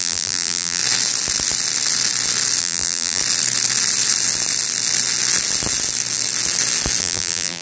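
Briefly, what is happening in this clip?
MIG (GMAW) welding arc on steel, fed with 0.035 in ER70S-6 wire, running with a steady crackle.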